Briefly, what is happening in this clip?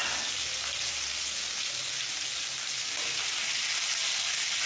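Chopped onion and green chilies sizzling steadily in hot oil in a steel wok, just added and starting to fry, with a spatula scraping against the pan a few times.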